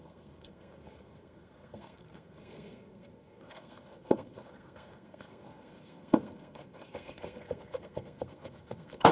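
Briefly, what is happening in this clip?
Light clicks and knocks of hand tools and parts being handled in a car's engine bay.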